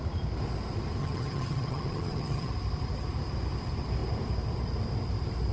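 Mercedes-Benz coach's diesel engine running steadily as the bus crawls forward up a rutted mud-and-gravel slope, with a steady high whine over the low rumble.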